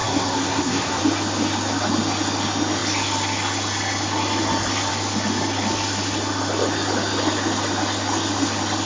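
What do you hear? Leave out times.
Hyco push-button hand dryer running, a steady blowing rush over a constant low motor hum as hands are held under the outlet.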